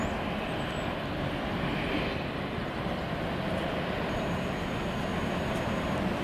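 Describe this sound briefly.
Boeing 737-800's twin CFM56-7B turbofan engines at takeoff thrust, a loud, steady roar with a deep rumble underneath, as the jet rolls, rotates and lifts off.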